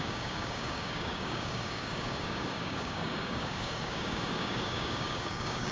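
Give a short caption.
The electric motor and propeller of a Bixler foam RC plane, heard from the camera on board in flight. A steady high whine sits over a loud, constant rush of air and vibration noise.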